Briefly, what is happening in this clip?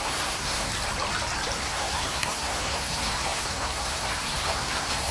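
Shallow creek water trickling steadily.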